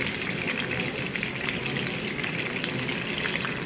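Pieces of blacknose shark frying in oil and butter in a skillet: a steady sizzle, dotted with scattered crackling pops of spattering butter, as the pieces are turned with a fork.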